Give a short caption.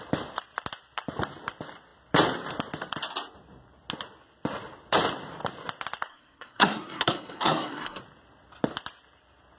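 Automatic gunfire in a firefight.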